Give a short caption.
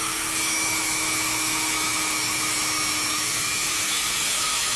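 A Dremel rotary tool with a small sanding stone runs with a steady high whine, sanding a thickened join in PLA 3D-printer filament smooth.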